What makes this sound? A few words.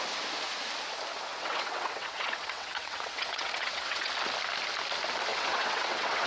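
ocean waves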